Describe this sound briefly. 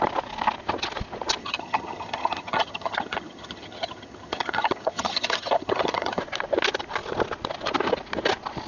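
3D-printed plastic box parts clicking and knocking as they are handled and fitted together by hand. A screwdriver works at a hinge.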